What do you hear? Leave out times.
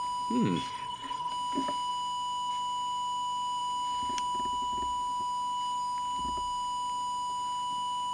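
Steady, unbroken audio test tone from the radio test set and audio oscillator, used to check the CB transmitter's deviation.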